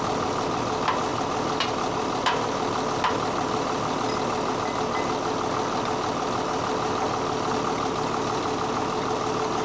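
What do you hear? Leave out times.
Caterpillar D8H bulldozer's diesel engine being started.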